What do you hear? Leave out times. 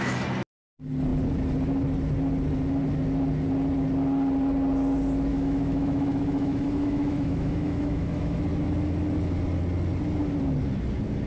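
Yard tractor engine running loud inside its cab.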